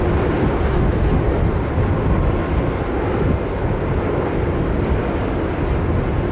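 Steady jet engine rumble from a Bombardier Global Express business jet's twin Rolls-Royce BR710 turbofans as it lands and touches down, easing slightly toward the end.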